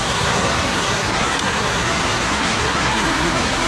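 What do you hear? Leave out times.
Loud, steady rush of water pouring over a small weir into the river.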